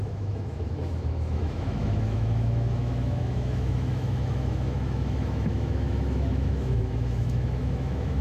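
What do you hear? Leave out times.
Scania N230UB double-decker bus's five-cylinder diesel engine running as the bus drives, heard from the upper deck as a steady low drone.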